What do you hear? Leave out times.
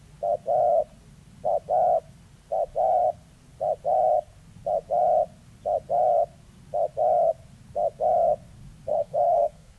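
Spotted doves cooing in territorial challenge, a wild dove against a caged decoy dove.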